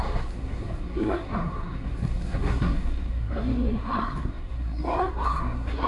Mudan, Shuangxi - Inside the train
Inside the train, Ordinary EMU, Sony PCM D50 + Soundman OKM II
瑞芳區 (Ruifang), 新北市 (New Taipei City), 中華民國, 29 June 2012, 17:46